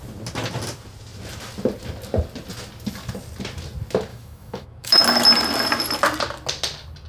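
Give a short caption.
Glasses, cups and bottles knocking and clinking as party debris on a table is handled, a series of small separate knocks and clinks.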